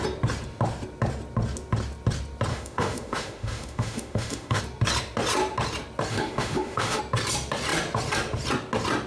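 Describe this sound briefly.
Metal spatula scraping and tapping on freezing ice cream and a stainless steel cold plate.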